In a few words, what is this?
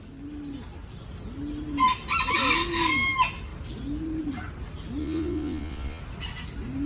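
pigeon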